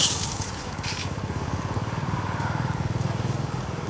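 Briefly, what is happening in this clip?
Hand hoe scraping and chopping into dry sandy soil and grass roots while weeding: a few short, sharp scrapes and crackles at irregular moments, over a steady low rumble.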